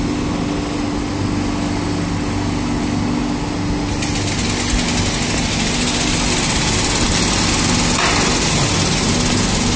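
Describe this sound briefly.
An engine running steadily with an even hum.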